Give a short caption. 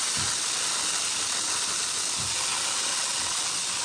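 Water jetting from a hose onto a wet pebble-finish pool floor, a steady hiss of spray.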